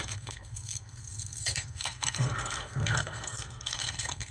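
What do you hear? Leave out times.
Blister card of 1620 lithium coin-cell batteries being peeled and torn open by hand.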